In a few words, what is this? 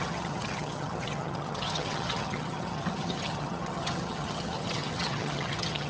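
pouring water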